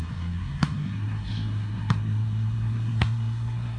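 A volleyball being struck by hands during a rally: three sharp slaps about a second apart, over a low steady motor hum.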